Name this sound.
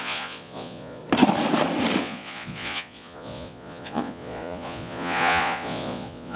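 straw rustling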